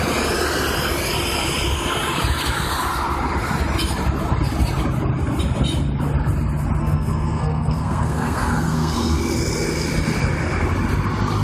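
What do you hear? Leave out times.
Street traffic: cars and minibuses driving past with their engines running, a steady hum of passing vehicles.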